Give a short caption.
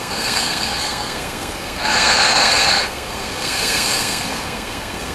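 A man breathing through his nose close to the microphone.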